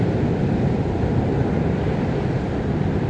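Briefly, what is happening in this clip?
Ocean surf: waves breaking offshore and washing up the beach in a steady, loud rush.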